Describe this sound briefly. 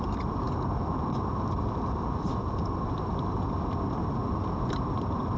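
Red fox eating meat and dry pellets from a plate: scattered small crunching clicks over a steady background hiss.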